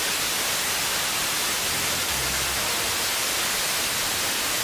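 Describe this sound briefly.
Steady hiss of static from an FM receiver tuned to 92.2 MHz. The long-distance Sporadic-E signal has faded into noise, and the station's programme is all but gone.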